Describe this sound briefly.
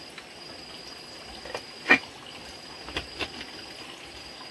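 Water trickling into a wooden log trough.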